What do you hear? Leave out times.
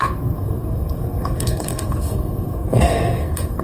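Hard plastic of a battery pack's casing and steel pliers clicking and cracking as the pack is pried apart by hand.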